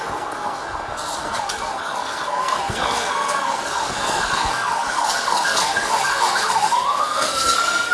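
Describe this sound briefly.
Emergency vehicle siren.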